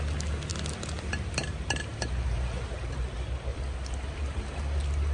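Toasted breadcrumbs poured from a plastic bag into a glass dish. Sharp clicks and a short ringing clink on glass come between about a half and two seconds in. A steady low rumble runs underneath.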